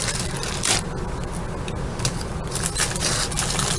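Plastic bag of small clear lip gloss tube inserts being handled: one sharp crackle about a second in, then faint scattered clicks and rustles.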